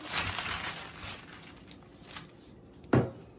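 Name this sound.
rustling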